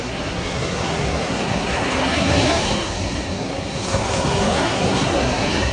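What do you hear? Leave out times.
Ocean surf: small waves breaking and washing up a sandy beach.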